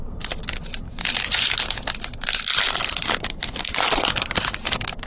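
Wrapper of a Topps Heritage baseball card pack crinkling and tearing as it is ripped open, in three bursts of rustling.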